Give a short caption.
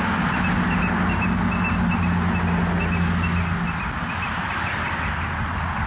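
Birds singing outdoors.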